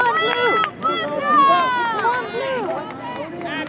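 High-pitched children's voices chattering and calling out over one another, no clear words; one drawn-out call about halfway through falls in pitch.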